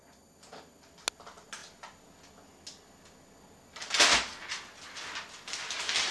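Handling noise from the case's peeled-off plastic protective film: a few small clicks, a knock about halfway through, then a couple of seconds of crinkling and rustling.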